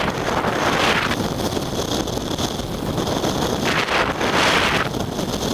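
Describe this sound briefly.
Wind rushing over the microphone of a skier's camera during a fast descent.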